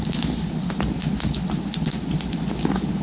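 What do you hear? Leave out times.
Wood campfire crackling: a dense run of sharp, irregular cracks over a steady low rush of the burning fire.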